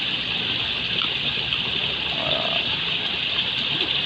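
Steady rushing of water pouring into the river from an outlet, a constant hiss, with a single small click about a second in.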